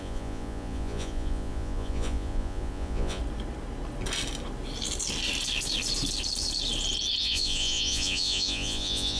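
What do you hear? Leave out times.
Carbonated melon soda in a glass Ramune bottle with a marble stopper, sloshing and being swallowed as the bottle is drunk from.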